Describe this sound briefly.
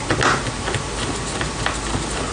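Small tri-wing screwdriver clicking and ticking against screws and metal parts inside an opened MacBook Pro laptop, in scattered, irregular light clicks, some louder than others.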